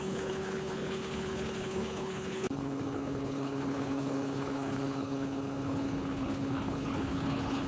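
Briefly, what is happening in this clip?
Powered parachute's engine and propeller running steadily in flight.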